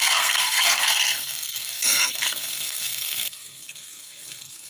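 Onion-and-spice gravy frying and sizzling in a non-stick kadai while a ladle stirs it. There is a sharp louder moment about two seconds in, and the sound cuts off suddenly about three and a half seconds in.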